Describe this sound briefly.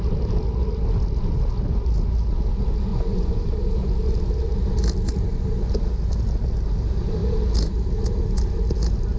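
Wind buffeting a GoPro's microphone on a road bike moving at racing speed, around 25 mph: a loud, steady low rumble mixed with tyre and road hiss.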